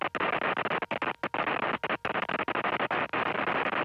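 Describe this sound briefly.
Aircraft radio static heard through the cockpit audio feed.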